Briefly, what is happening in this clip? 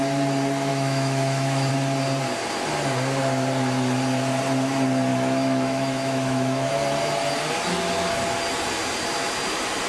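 Hoover REACT Professional upright vacuum running on carpet with a steady hum.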